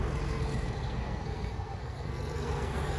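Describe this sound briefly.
Class 37 diesel-electric locomotive, with its English Electric V12 engine, hauling a test train past.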